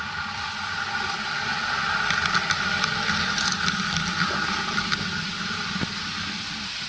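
A model passenger train running past, its electric motor humming with a steady whine and its wheels rolling over the track with scattered clicks. It grows louder in the middle as it passes closest, then fades.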